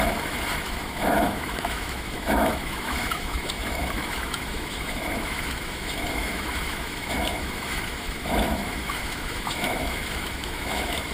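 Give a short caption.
Kayak paddle strokes, the blade splashing into the river at a quick regular pace over the steady wash of water along the hull.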